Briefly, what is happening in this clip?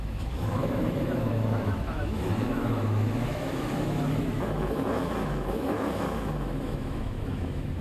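Chevrolet Camaro IROC's 383 V8 driven hard, its revs rising and falling over and over as it accelerates and lifts, heard from inside the cabin.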